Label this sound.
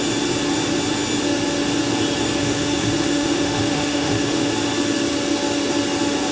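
blender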